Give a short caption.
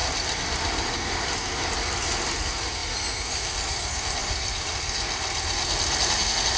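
Diesel engines of Hyundai dump trucks running steadily while the trucks tip dirt from their raised beds.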